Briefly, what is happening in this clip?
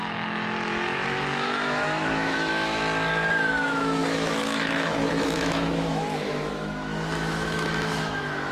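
Car engine revving hard during a tyre-smoking burnout.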